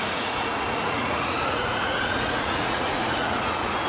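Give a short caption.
UK emergency-vehicle siren.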